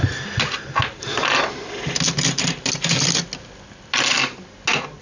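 Handling noise from the housing and parts of a Lenovo Yoga Tablet 10 being taken apart: a series of plastic and metal clicks, taps and rattles, loudest a little after four seconds in.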